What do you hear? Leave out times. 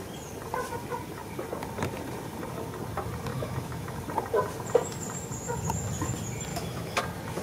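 Chopsticks and a spoon clicking and scraping in a ceramic bowl of noodles, in sparse light clicks.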